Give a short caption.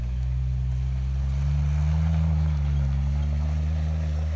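Jeep Wrangler's engine held at high revs as the Jeep spins in circles, its pitch drifting gently up and down.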